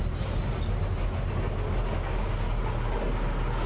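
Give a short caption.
Small crawler bulldozer's diesel engine running steadily as it pushes dirt, with its steel tracks clanking now and then.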